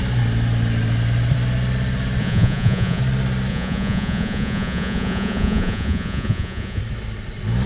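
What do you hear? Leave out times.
UAZ Hunter engine pulling hard in low gear through deep mud.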